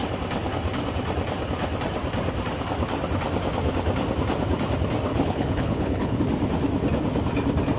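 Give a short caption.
SRIECO sugarcane juicer running, its diesel engine driving the geared crushing rollers as cane stalks are pressed, with a steady fast mechanical clatter.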